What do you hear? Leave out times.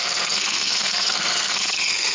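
Electric power drill running steadily, turning a toolpost drill spindle as its drill bit cuts into 316 stainless steel. Coolant mist hisses from the spray nozzle, and faint wavering whines come and go as the cut goes on.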